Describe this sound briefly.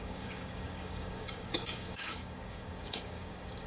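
Cutlery clinking against dishes during a meal.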